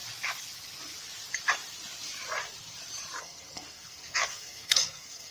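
Spiced peas, onion and tomato frying in mustard oil in a kadhai, sizzling steadily while a plastic spatula stirs the spices in, with about six short scrapes of the spatula against the pan, the sharpest about one and a half seconds in and near the end.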